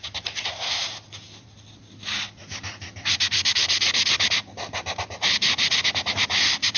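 Coloured pencil scribbling on a paper workbook page, rapid back-and-forth scratching strokes in two spells, the first starting about three seconds in.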